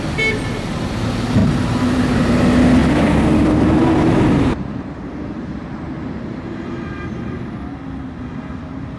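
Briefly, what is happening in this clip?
Coach bus engine running and rising in pitch as the bus pulls away.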